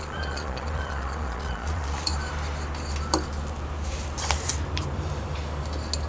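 Hands working potting soil into terracotta pots on a glass tabletop: light rustles and a few sharp taps, the clearest about three and four seconds in. A steady low hum runs underneath.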